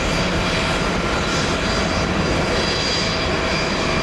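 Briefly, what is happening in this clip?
Boeing 777-300's twin turbofan engines running at takeoff power through the takeoff roll and climb-out: a loud, steady rush of jet noise with several steady whining tones on top.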